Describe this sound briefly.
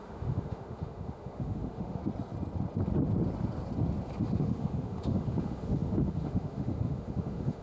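Wind buffeting the microphone in gusts, a low rumble that swells and falls unevenly.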